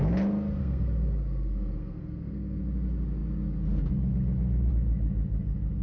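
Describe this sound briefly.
Ford F-150's 5.0 L Coyote V8 breathing through a Flowmaster 40 Series exhaust.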